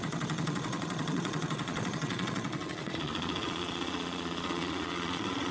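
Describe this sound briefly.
Engine sounds.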